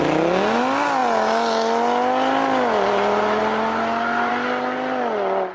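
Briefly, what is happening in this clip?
Audi RS3s accelerating hard one after another, their turbocharged 2.5-litre five-cylinder engines rising in pitch, dropping briefly at each upshift and climbing again.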